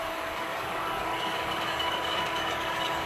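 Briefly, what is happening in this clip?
Workshop machinery running steadily, a mechanical hum with a few steady whining tones.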